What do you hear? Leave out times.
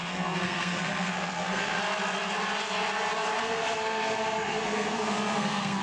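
Four-cylinder mini stock race cars running laps on a short oval. The engine note rises and falls in long, slow swells as the cars accelerate down the straights and lift into the turns.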